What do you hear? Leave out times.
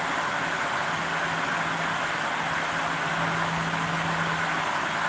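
Steady hiss with a faint low hum that fades in and out, the sound of a running appliance or machine.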